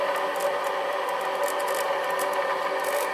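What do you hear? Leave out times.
Bull Motors Admiralty Pattern W7893 rotary inverter (a DC motor driving a 230 V AC generator) running steadily: a constant hum-whine of several steady tones with a rasping scrape of carbon brushes on the commutator. Most of the noise comes from the brush end, which the owner takes as a sign the brushes need cleaning.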